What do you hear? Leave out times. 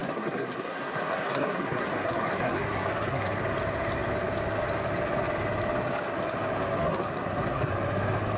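Golf cart driving along, its motor running steadily with a constant whine and a low hum that swells and eases.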